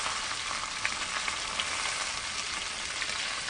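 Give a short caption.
Chicken pieces frying in hot olive oil in a non-stick pan: a steady sizzling hiss with a few small pops of oil.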